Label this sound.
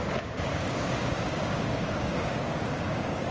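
ocean waves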